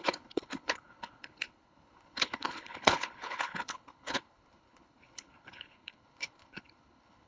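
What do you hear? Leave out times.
Clear plastic packet crinkling, with small sharp clicks as little star embellishments are picked out of it and handled.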